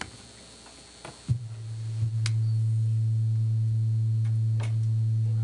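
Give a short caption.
Loud steady electrical hum, a low buzz with overtones, from the council chamber's microphone and sound system, typical of a mains or ground hum in the audio chain.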